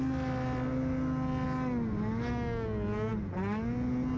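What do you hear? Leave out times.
Snowmobile engine, heard close from the rider's seat, revving up and down again and again as the sled ploughs through deep powder snow.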